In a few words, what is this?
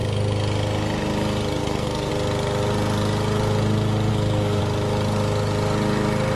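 lawn mower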